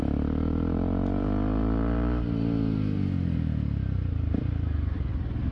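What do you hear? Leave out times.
Yamaha WR155 single-cylinder four-stroke engine running through an aftermarket Gordon exhaust.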